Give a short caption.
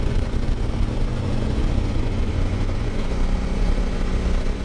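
Motorcycle ridden at speed on a race track, heard from an onboard camera: heavy wind rush on the microphone throughout.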